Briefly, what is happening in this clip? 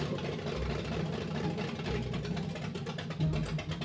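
A 540 cubic-inch big-block Chevy V8 running at idle through open headers with no exhaust system, loud and pulsing.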